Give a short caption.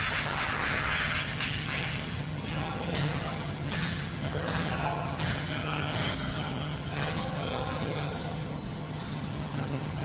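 A basketball bounced on a hardwood gym floor in irregular dribbles, with short high sneaker squeaks on the court.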